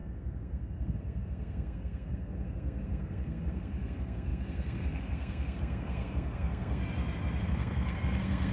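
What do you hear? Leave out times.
Diesel-hauled freight train rumbling past.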